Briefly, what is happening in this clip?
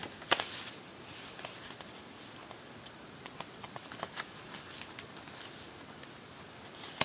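Paper rustling and clicking as a CD booklet's pages are turned and printed inserts are handled.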